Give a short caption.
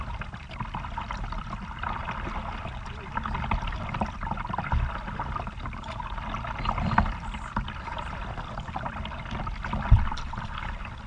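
Creek water splashing and trickling around a moving kayak, over a steady low rumble.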